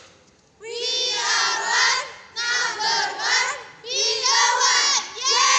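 A group of young women's voices chanting a cheer loudly in unison, in four phrases starting about a second in.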